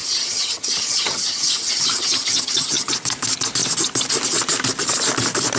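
Rapid scratching and scraping strokes over a steady hiss. They start sparse about half a second in and turn into a fast, dense run that grows louder toward the end.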